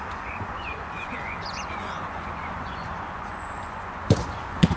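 Two sharp thuds of a football being struck, about half a second apart near the end, over a steady outdoor background hiss with faint high bird chirps early on.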